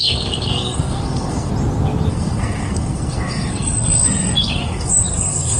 Vironvay, France - Robin
A small robin is furious I am here, in its home, and it says me hardly.